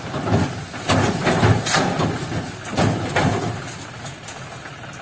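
John Deere tractor's diesel engine running as its hydraulic tipper trailer dumps a load of sand and gravel. A rushing, rattling spill of the load sliding out is loudest in the first three seconds or so, then the engine runs on steadily.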